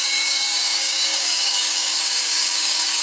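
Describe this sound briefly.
Makita 9-inch angle grinder, in a dust-extraction cutting guard, cutting along the grout line of a tile floor. It runs with a steady high whine over a grinding noise.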